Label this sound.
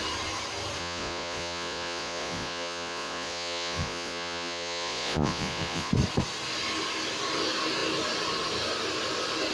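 hair dryer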